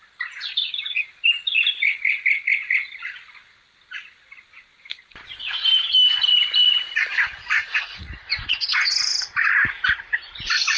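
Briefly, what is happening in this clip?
Birds chirping and singing in quick trills and runs of notes, with short pauses between phrases.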